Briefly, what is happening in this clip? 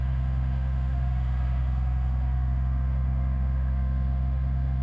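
Flatbed delivery truck's diesel engine running steadily while it powers the truck-mounted knuckle-boom crane lifting a pallet of pavers off the bed. A steady low hum with a faint steady whine above it.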